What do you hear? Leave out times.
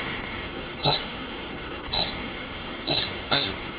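Touch controls of an electric hob beeping as the heat is set.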